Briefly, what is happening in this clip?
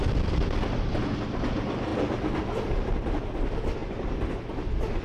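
Union Pacific freight train's diesel locomotives sounding their multi-note air horn.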